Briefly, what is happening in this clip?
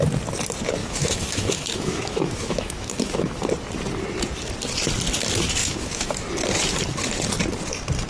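Domestic goat browsing dry grass and twigs close by: faint, irregular crunching and tearing as it pulls at the dry stems and chews.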